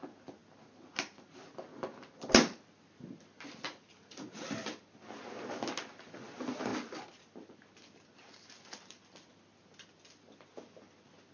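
Scissors cutting plastic packing straps on a large cardboard box, with a sharp snap about two and a half seconds in. Then the straps rustle and drag as they are pulled off and the box is shifted.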